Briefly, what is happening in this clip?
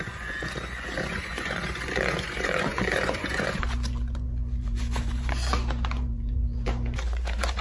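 Electric hand mixer running in a mixing bowl, its beaters clattering over a steady motor hum.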